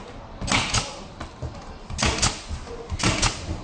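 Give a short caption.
Pneumatic staple gun firing 1¼-inch staples into the edges of a cabinet panel.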